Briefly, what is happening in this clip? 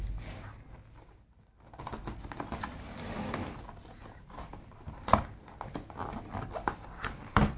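Cardboard boxes being handled and opened.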